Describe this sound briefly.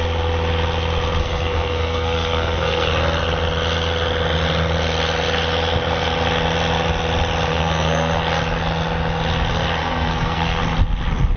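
Valmet 903 tractor's diesel engine running hard under load while pulling a weight sled, a loud, steady note that holds its pitch.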